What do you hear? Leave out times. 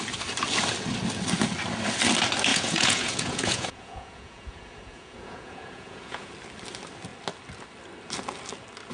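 Close rustling and crinkling handling noise with many sharp clicks.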